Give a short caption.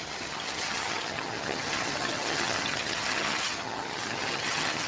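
Dancing fountain's water jets spraying and splashing down into the pool: a steady hiss of falling water that swells and ebbs in surges as the jets change.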